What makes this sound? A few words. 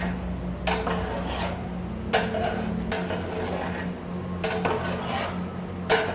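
ladle stirring pot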